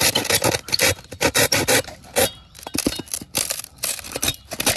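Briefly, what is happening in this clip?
Hand saw cutting through a bamboo pole.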